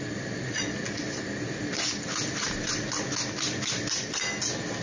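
A kitchen utensil clicking rapidly against a mixing bowl as cookie dough ingredients are stirred, about five clicks a second from about two seconds in, over a steady low hum.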